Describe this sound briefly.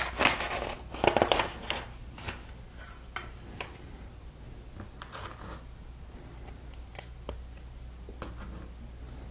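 Hard plastic Lego bricks clicking and snapping together by hand, with scattered sharp clicks and several short bursts of rattling as pieces are handled, over a steady low hum.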